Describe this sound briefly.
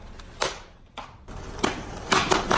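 A car tyre rolling slowly over objects on concrete and crushing them.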